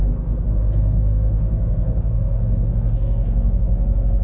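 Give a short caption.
Scania P410 truck's diesel engine running under way, heard from inside the cab: a steady low drone whose pitch shifts a few times.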